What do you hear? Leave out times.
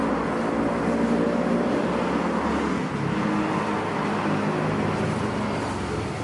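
Road traffic noise.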